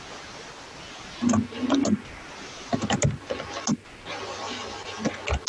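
Computer keyboard being typed on: a few faint, scattered keystrokes in small clusters, starting about one and a half seconds in.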